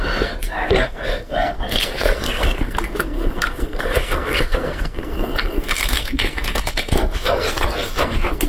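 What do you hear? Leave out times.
Close-miked eating of roasted beef marrow bones: knife and spoon clicking and scraping against the bone, with wet chewing and sucking of the marrow.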